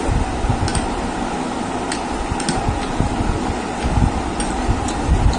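A person eating rice by hand, close to the microphone: soft chewing and mouth sounds, a spoon scooping raita from a glass bowl, and fingers mixing rice on a plate, heard as scattered small clicks and taps over a steady background hum.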